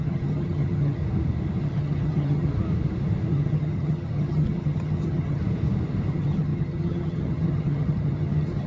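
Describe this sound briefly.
Steady airliner cabin noise on approach: a low, even rumble of engines and rushing air, with a faint steady hum above it.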